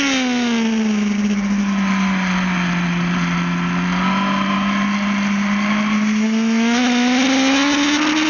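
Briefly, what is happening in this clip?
2008 Yamaha R1's inline-four engine heard from on board while lapping a circuit.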